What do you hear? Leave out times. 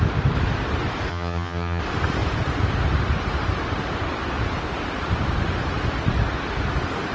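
Wind buffeting the microphone in uneven gusts, with a low rumble over a steady rushing hiss.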